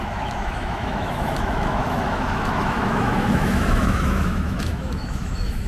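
A car passing on a wet street: its tyre hiss builds to a peak about four seconds in, then fades.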